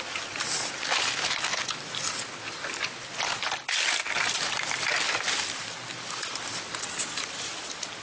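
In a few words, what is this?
leaf rustling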